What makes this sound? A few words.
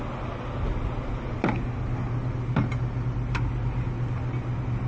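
ratchet wrench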